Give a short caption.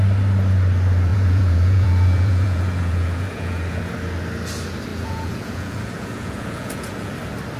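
Road traffic.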